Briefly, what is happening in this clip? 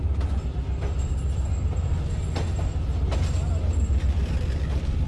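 Passenger train carriage rolling along the platform as it pulls into a station, heard from the moving carriage: a loud, steady low rumble with irregular clacks of the wheels over rail joints.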